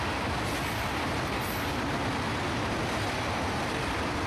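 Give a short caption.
Steady noise of a long train of empty ethanol tank cars rolling past, steel wheels running and clicking over the rail joints.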